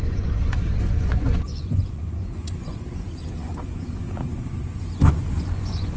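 A pickup truck's engine runs with a steady low rumble, heard from inside the cab. About one and a half seconds in it gives way to quieter outdoor sound, with a single sharp thump about five seconds in.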